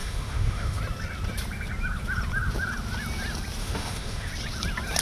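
Birds calling in quick runs of short, rising-and-falling chirps, over a steady low rumbling noise.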